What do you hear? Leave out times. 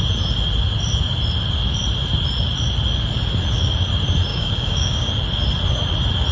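Night insect chorus.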